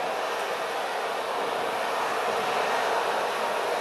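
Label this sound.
background noise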